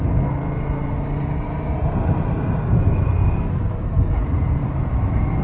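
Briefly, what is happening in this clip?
Aprilia RS 457's parallel-twin engine running while under way, with wind rumble on the helmet or action camera. The engine note holds steady.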